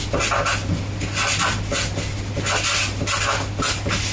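Felt-tip marker writing on paper: a string of short, irregular pen strokes as a word is written out.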